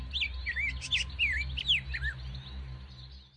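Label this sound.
junglefowl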